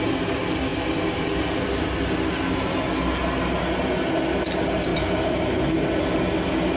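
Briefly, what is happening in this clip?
Lathe machine running with a steady mechanical hum.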